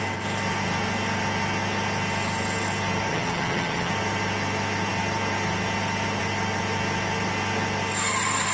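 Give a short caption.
Metal lathe running steadily with a motor and gear hum while turning a brass rod.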